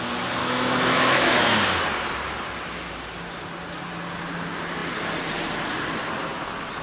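A road vehicle driving past. Its engine and tyre noise swell to a peak about a second in, and the engine's pitch drops as it goes by. A fainter vehicle passes around five to six seconds in.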